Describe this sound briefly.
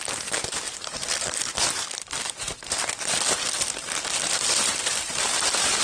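Plastic mailer and plastic bags crinkling and tearing as a parcel is slit open with a knife and unpacked, with cardboard box flaps handled.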